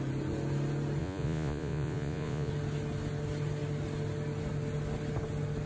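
Motorboat engine running steadily at speed while towing a tube, its note stepping up slightly about one and a half seconds in, over the rush of the wake and wind.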